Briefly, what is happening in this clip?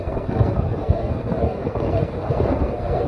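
Motorcycle engine running at a steady riding speed, with wind buffeting the microphone.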